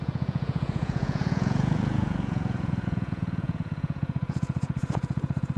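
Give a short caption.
Motorcycle engine running at low revs, its exhaust beating in a quick, even pulse.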